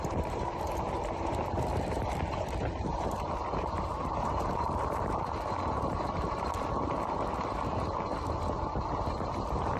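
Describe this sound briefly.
Voltbike Yukon 750 fat-tire electric bike rolling along a gravel road: steady tire noise over loose gravel with wind on the microphone.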